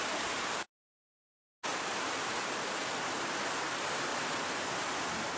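Heavy rain in a steady downpour, a dense, even hiss. It cuts out to total silence for about a second just after the start.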